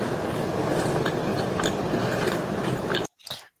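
Close-miked chewing of a mouthful of fast-food burger: steady wet mouth and chewing sounds with a few small clicks. It cuts out abruptly a little after three seconds in.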